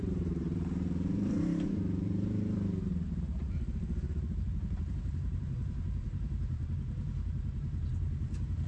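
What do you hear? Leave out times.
Side-by-side UTV engine heard from inside the cab while crawling over rocks.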